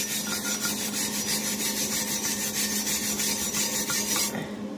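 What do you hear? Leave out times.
Steel wire brush scrubbing back and forth over a fresh MIG weld bead on a steel C-notch plate, cleaning off the slag and spatter to check the weld.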